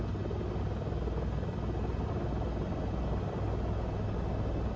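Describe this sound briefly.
Helicopter rotor and engine noise heard from inside the cabin: a loud, steady low drone as the helicopter descends to land.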